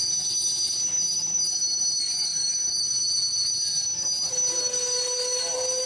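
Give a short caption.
Freight train of high-sided waste cars rolling past close by, its steel wheels giving off a steady high-pitched squeal over the rumble of the cars.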